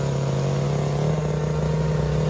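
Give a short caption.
Small two-stroke chainsaw carving wood, its engine pitch stepping up and down over and over as the throttle is worked through the cuts.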